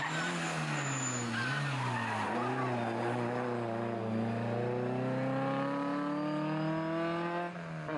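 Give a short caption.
Lancia Fulvia Coupé rally car's narrow-angle V4 engine driven hard, revving up through the gears.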